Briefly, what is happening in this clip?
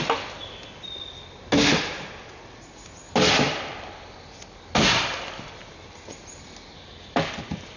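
Gränsfors Bruks felling axe chopping a branch on the ground.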